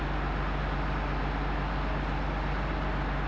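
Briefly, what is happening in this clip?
Steady loud rushing machine noise with a low hum.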